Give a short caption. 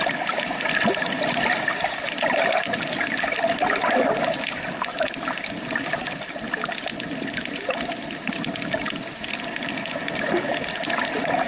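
Water sloshing and gurgling around a swimmer's camera held in the water, coming in uneven swells with small crackles.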